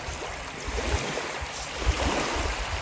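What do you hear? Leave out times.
Small waves washing onto a gravel beach.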